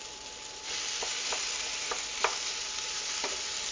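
Sliced onion frying with diced potatoes in hot oil in a frying pan. The sizzle grows much louder about half a second in as the onion is stirred into the oil, and a wooden spoon knocks lightly against the pan several times.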